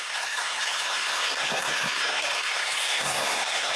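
Battery-powered Fisher-Price TrackMaster Thomas toy engine running on plastic track, its small geared motor whirring and growing louder, with a few sharp plastic clicks and rattles, the plainest about two seconds in.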